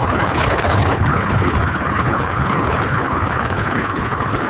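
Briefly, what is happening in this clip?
Steady rush of road traffic passing close by, with wind buffeting the microphone.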